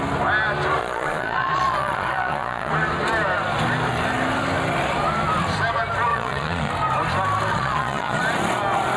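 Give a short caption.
Several demolition-derby cars run and rev their engines together in a steady, dense rumble.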